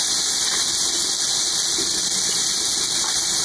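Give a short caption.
A steady, even hiss, with a few faint soft taps.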